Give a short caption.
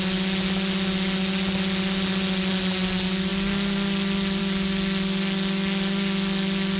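Multicopter's electric motors and propellers running steadily, a loud buzzing hum with a high whine, recorded on board the craft in flight.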